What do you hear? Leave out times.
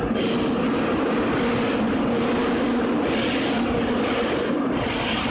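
Seoul Subway Line 6 6000-series train running at speed, with its wheels squealing on the rails: a high-pitched squeal over a steady running rumble.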